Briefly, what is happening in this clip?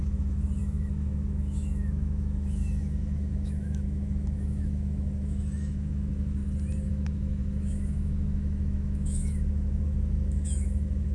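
A steady low machine hum throughout.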